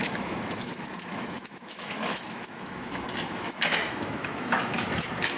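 Irregular sharp crackles and clicks of a clear plastic bag being handled, with a glass sliding door rattling as it is pulled open near the end.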